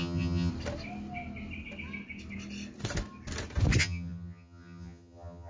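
Caged grey-cheeked bulbul (cucak jenggot) giving short chattering call notes, then a loud burst of wing flapping about three to four seconds in as it flits off the perch, followed by fainter calls.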